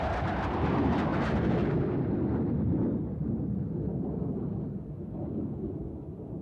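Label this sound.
jet aircraft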